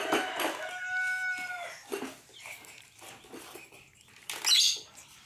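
Plastic toy ride-on motorbike banging and clattering against a hard floor, then a high, steady drawn-out call lasting about a second that drops in pitch at its end. Scattered light knocks follow, with a short noisy burst near the end.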